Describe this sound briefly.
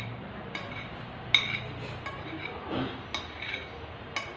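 Metal spoons clinking and scraping against dinner plates: about eight light, separate clinks with a short ring.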